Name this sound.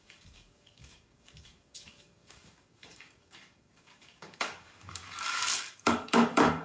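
handling noise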